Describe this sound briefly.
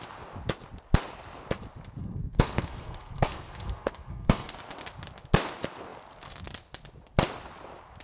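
New Year's fireworks: firecrackers and rockets going off all around, a string of sharp bangs at irregular intervals, some in quick succession, with crackling in between.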